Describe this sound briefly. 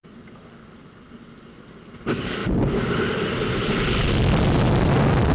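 Atlas V rocket's RD-180 first-stage engine at liftoff, a deep, very loud, steady roar.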